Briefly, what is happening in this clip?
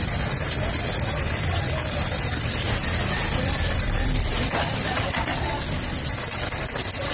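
Bicycle drivetrain turned by hand to test a newly joined 9-speed chain.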